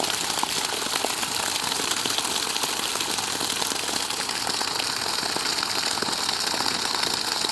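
A stream of water from a 2 HP eight-stage submersible pump's 2-inch discharge pipe gushing out and splashing onto grass and cloth. It makes a steady, rain-like spatter with small crackles.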